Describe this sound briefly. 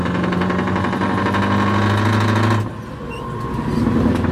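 Scania 164G 580 V8 truck engine heard from inside the cab, pulling up through the gears.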